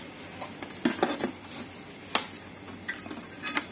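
Light clicks and knocks from hands handling a speaker cabinet and its amplifier back panel and wiring, a handful of short scattered taps, the sharpest a little past the middle, over a faint steady low hum.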